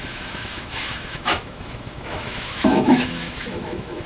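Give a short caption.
A hand-held covering iron sliding and rubbing over Poly-Fiber polyester aircraft fabric, a faint scratchy swishing with a few light knocks from the iron.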